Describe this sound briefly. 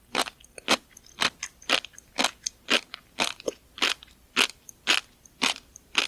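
Close-miked chewing of a mouthful of flying fish roe (tobiko).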